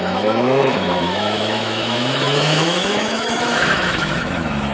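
Ford Fiesta rally car's engine revving hard as the car slides wide into a snow bank. The pitch dips early on, then climbs steadily for about two seconds before breaking off.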